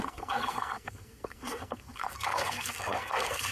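Feet wading through shallow, muddy water among grass: irregular sloshing and splashing, with a short lull about a second in.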